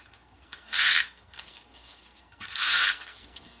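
SNAIL tape-runner adhesive drawn across cardstock twice, laying down strips of adhesive: two short strokes, about a second in and near the end, each about half a second long.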